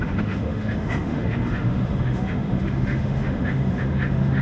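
Ducks giving short repeated calls, a few a second, coming faster in the second half.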